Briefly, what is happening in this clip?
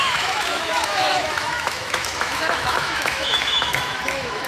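Indoor volleyball rally on a hardwood gym court: sharp ball strikes and sneakers on the court, under spectators shouting and cheering in several bursts.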